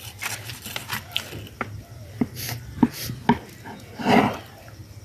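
Kitchen knife slicing through soft ripe papaya on a plastic cutting board, with several sharp taps of the blade hitting the board, the loudest a little past halfway, and a brief scraping rustle near the end.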